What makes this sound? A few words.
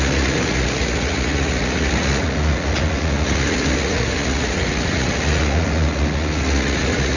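tractor engine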